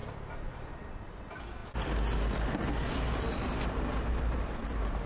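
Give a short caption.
City street traffic noise.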